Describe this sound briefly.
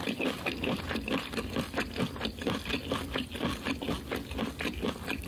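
Close-miked wet chewing, biting and mouth smacking of someone eating boiled potato and corn on the cob in curry sauce.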